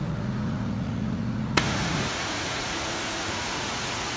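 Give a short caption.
Supercharged GM 3800 Series III V6 on an engine dyno, exhaling through open headers.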